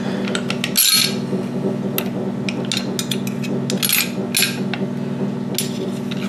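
Clicks, clinks and short scrapes of the APS ASR 112 airsoft rifle's rail transform handguard and rail segment being handled and forced, the rail piece stuck. Louder scrapes come about half a second in and twice around three and a half seconds in.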